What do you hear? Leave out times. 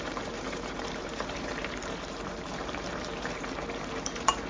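Tomato chutney simmering in a pan on a gas burner: faint steady bubbling and popping.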